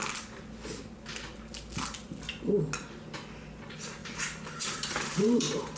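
Boiled crab legs being handled and their shells cracked and picked apart by hand: an irregular run of sharp clicks and cracks, with shell knocking against a glass bowl.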